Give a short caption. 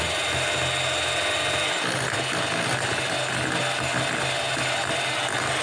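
Electric hand mixer running steadily, its beaters whisking thick cake batter in a glass bowl.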